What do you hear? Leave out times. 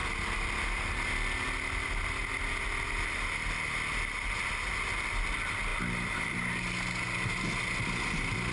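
Go-kart engine running at racing speed, heard from a camera mounted on the kart, with heavy wind noise on the microphone.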